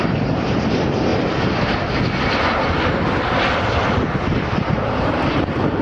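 Military jet fighter taking off, its jet engines at takeoff power making a loud, steady rushing noise.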